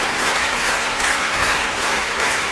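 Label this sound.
audience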